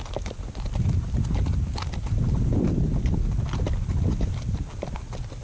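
Horses' hooves clip-clopping at a walk on a dirt trail, heard from the saddle, with irregular sharp hoof strikes over a low rumbling noise that is loudest in the middle.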